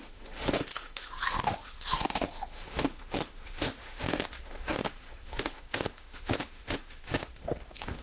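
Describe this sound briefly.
Thin discs of ice bitten and chewed close to a clip-on microphone.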